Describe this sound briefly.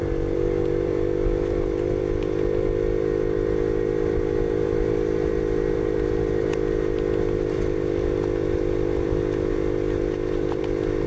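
Jawa Betka 50 moped's engine pulling away.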